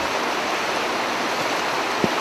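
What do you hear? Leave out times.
Steady rush of flowing water from the creek below the hillside, an even hiss that doesn't change.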